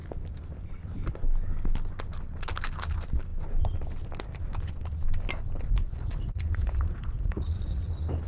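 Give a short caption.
Close-miked eating sounds: chewing of makki ki roti and sarson ka saag eaten by hand, with many short, sharp mouth clicks throughout. A steady low hum runs underneath.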